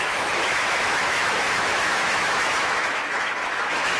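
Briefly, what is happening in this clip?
An audience applauding, a steady spell of clapping.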